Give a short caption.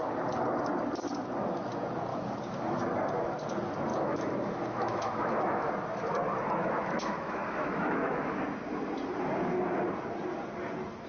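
A steady rushing noise with scattered light clicks of hard plastic toy balls being pushed into a plastic launcher.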